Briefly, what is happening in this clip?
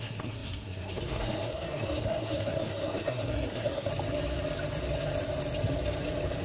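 Kitchen tap running steadily into a stainless steel sink while leafy greens are rinsed by hand under the stream, with splashing and small knocks of the handled vegetables against the steel bowl.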